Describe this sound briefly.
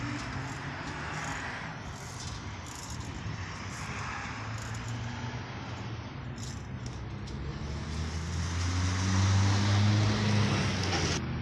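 Street traffic going by.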